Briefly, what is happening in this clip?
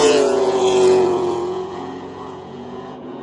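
Outlaw late model stock cars going by at speed on a paved oval.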